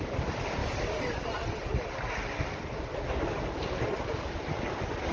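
Swimming-pool water sloshing and splashing as a rocking ship throws it from side to side, with wind buffeting the microphone. A steady, even wash of noise with no single splash standing out.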